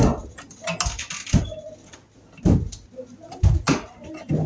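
Screwdriver tightening a terminal screw on a fused disconnect switch, making irregular small clicks and knocks of metal on metal.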